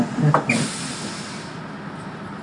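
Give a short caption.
Inside a city bus.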